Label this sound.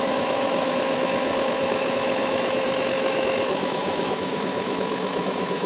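CNC milling machine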